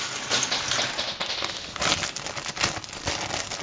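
Clear plastic parts bag crinkling and crackling as it is pulled open by hand.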